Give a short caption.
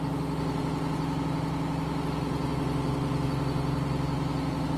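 Diesel engine of a truck-mounted mobile crane running steadily as the crane hoists a load.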